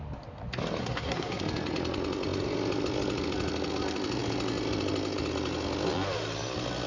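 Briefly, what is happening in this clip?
Stihl two-stroke chainsaw running at throttle while cutting a log.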